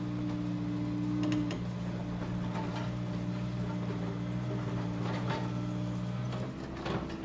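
Komatsu PC200 hydraulic excavator's diesel engine running steadily under digging load, its note shifting about one and a half seconds in and dipping near the end. A few sharp knocks of the bucket and tracks are scattered through.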